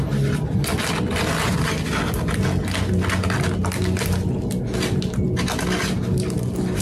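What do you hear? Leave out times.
Aluminium foil crinkling and crackling as a crumpled foil parcel is pulled open by hand, in dense irregular crackles.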